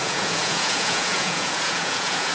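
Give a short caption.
Storm noise: a steady roar of wind and heavy surf breaking against a sea wall, with a few momentary drops in level.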